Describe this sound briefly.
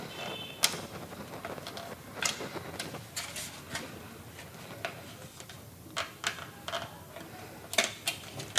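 Irregular clicks and crinkles of packaging being handled by hand as DDR4 memory sticks are taken out of their wrapping.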